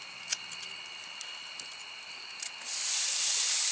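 Raw T-bone steak sizzling on a hot charcoal grill grate. The sizzle starts suddenly about three seconds in as the meat goes onto the grate. Before it there are only a few faint clicks and a faint steady high tone.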